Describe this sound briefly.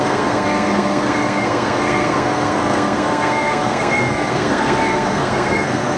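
Toyota forklift running as it drives with a bin of grapes, over a steady mechanical hum.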